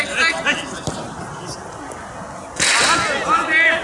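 A football being struck hard once, a single sharp thud as the free kick is taken about a second in. Near the end comes a sudden loud burst of noise, followed by men shouting on the pitch.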